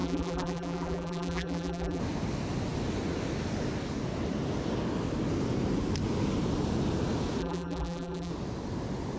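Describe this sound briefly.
Rough ocean surf breaking and washing up a sandy beach, a steady heavy rush of waves, with wind buffeting the microphone.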